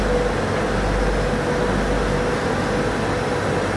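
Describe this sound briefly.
A 1998 Heidelberg SM74-5-L five-colour sheetfed offset press with coater running.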